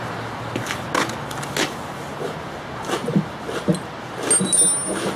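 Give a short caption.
Steel wedges and feathers (shims) clinking and jingling against each other and the bluestone slab as they are handled and set by hand, with a few scattered sharp knocks.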